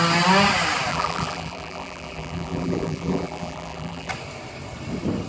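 Old Stihl two-stroke chainsaw running at high revs, then dropping in pitch and dying away about a second in. After that, wind buffets the microphone, with one sharp click a little after the midpoint.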